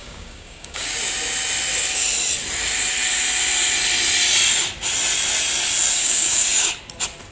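Electric screwdriver running as it drives in the two screws holding the scooter's cover plate, starting about half a second in and stopping near the end, with a brief break partway through.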